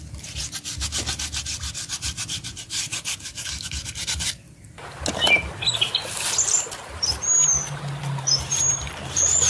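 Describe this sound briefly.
Shellfish being scrubbed by hand in a basin of water: a steady scratchy rubbing of shell.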